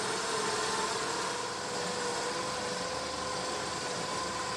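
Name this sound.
winch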